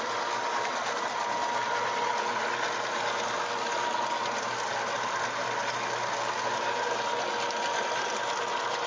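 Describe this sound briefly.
Motor-driven rotary potato slicer running steadily: a constant mechanical hum with a few steady tones, as potatoes fed through its tubes are cut into chip slices.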